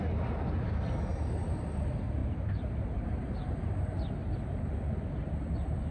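Outdoor city background: a steady low rumble of wind buffeting the microphone and street traffic, with a few faint short chirps in the middle.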